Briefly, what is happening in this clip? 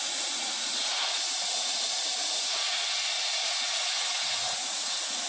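Pressure-washer spray from a wand nozzle held close to vinyl siding: a loud, steady hiss of water jetting against the panels, blasting tar-like shotgun spore spots off the siding. The hiss shifts a little in level as the spray moves over the surface.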